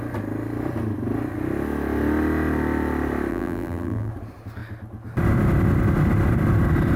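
Yamaha XT225's single-cylinder engine running, rising in pitch about two seconds in and then fading as the bike moves off. About five seconds in it switches abruptly to a louder, steady rumble of engine and wind noise from a helmet-mounted microphone while riding.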